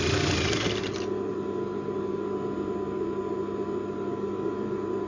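A sewing machine stitching a seam for about the first second, then stopping. A steady mechanical hum carries on after it stops.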